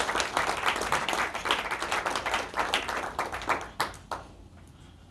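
Audience applauding with dense clapping that thins out and stops about four seconds in.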